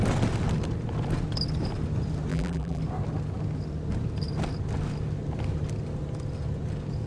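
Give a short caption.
Inside the cabin of a Nissan NV200 van driving a narrow, rough road: a steady low engine and tyre rumble, with spells of knocking and rattling several times as it goes over the rough surface.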